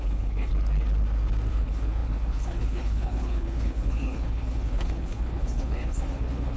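Steady low engine and road rumble heard from inside a vehicle's cabin, with indistinct voices in the background.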